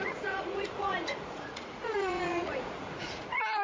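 A toddler boy crying after hitting his face: short wailing cries, then a long, steady, high wail that starts near the end. The blow has split his lip.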